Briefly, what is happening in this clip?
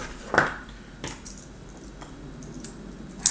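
Hand tools being picked up and handled on a wooden tabletop, wire strippers among them: scattered clicks and knocks over a steady room hiss.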